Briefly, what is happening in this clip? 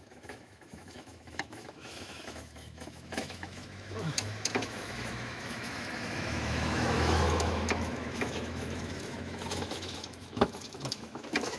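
Light clicks and metal rattles of the clutch master cylinder and its fittings being worked loose and handled behind a Nissan NV200's firewall.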